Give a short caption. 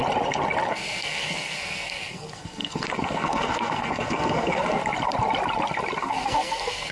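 Scuba diver breathing through a regulator underwater.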